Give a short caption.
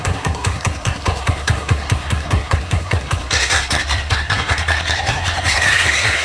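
Kubota E7 single-cylinder diesel engine running steadily with a pulsing beat.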